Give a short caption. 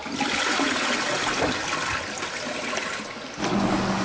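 Upflush toilet flushing.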